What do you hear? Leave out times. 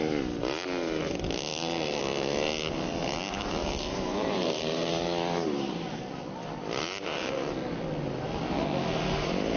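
Several modified four-stroke underbone (bebek) grasstrack motorcycles racing, their engines revving up and falling back over and over, several at once.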